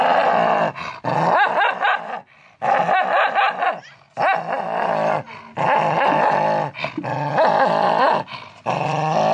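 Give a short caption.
A dog growling and barking aggressively.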